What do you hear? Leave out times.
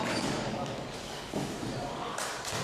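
Basketball being dribbled on an indoor court, a run of bounces ringing in a large sports hall, with voices shouting over them.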